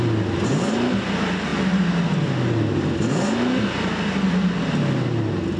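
Mercedes-Benz GLS 580's 4-litre twin-turbo V8 revved at standstill, heard at the tailpipe: two throttle blips, about a second in and about three seconds in, each rising quickly and sinking slowly back toward idle. The engine note is muted, like rolling thunder in the distance.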